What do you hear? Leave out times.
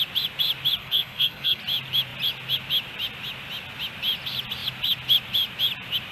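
Osprey calling.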